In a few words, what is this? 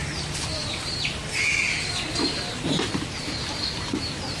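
crow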